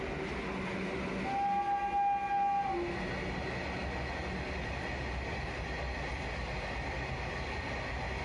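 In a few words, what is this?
freight train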